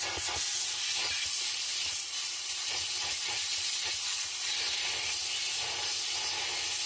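Vacuum cleaner running, its crevice nozzle drawing air through the holes of a top-loading washing machine's wash plate: a steady rushing hiss, with a few brief knocks about a second and a second in.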